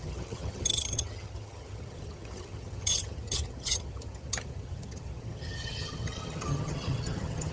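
Ratchet wrench clicking as it is worked on an extension in a spark plug well: a quick run of clicks about half a second in, then three sharp clicks between two and a half and three and a half seconds in.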